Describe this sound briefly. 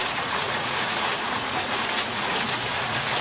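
Ornamental pond fountain's vertical water jet splashing back onto the pond, a steady hiss of falling water.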